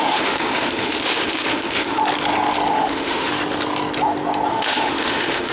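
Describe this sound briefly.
Clear plastic zip-lock bag crinkling and rustling as it is opened, two small plastic seedling pots are pushed inside, and the bag is squeezed shut; irregular crackles throughout, over a steady low hum.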